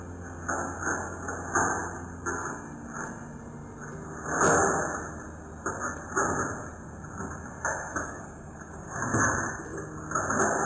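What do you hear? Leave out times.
Irregular knocks, rattles and clanks of a cash register being pried and wrenched open with a screwdriver.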